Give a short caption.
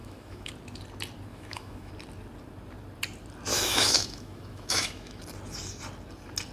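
Close-up chewing and biting of chicken curry on the bone.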